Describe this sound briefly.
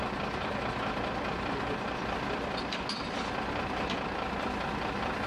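Heavy truck's diesel engine idling steadily.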